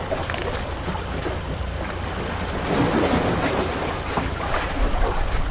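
Wind buffeting the microphone over the wash of open water, with a stronger gust about four and a half seconds in.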